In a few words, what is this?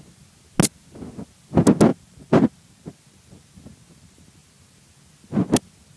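handling noise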